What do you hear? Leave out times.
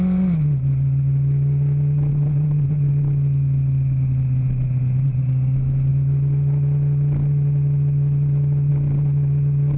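A road vehicle's engine running close up at speed, its pitch rising and falling with the throttle.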